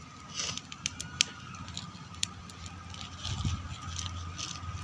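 Small fire of dry coconut-leaf midribs and coconut husks crackling, with a few sharp snaps in the first half. Wind rumbles on the microphone from about halfway in.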